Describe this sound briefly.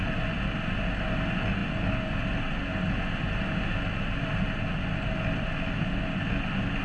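A John Deere X728 garden tractor's engine runs steadily while it drives carrying a log in its front grapple, heard close up from the hood. A few light knocks come through.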